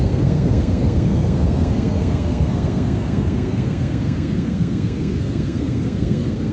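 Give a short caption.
Storm-churned ocean surf breaking and washing up a sandy beach.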